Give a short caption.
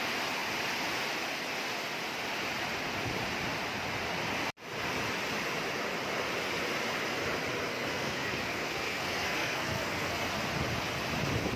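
Heavy thunderstorm rain pouring down in a strong wind, a steady loud rush.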